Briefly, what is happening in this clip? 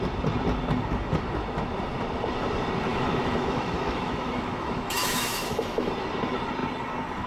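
Amtrak passenger train of Amfleet and Siemens Venture cars rolling past at speed: a steady rumble of wheels on rail.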